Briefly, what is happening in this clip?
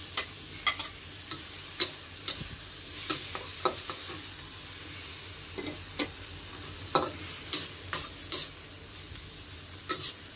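Diced onion and garlic sizzling in margarine in a wok, with a metal spatula stirring, scraping and clicking against the pan at an irregular pace.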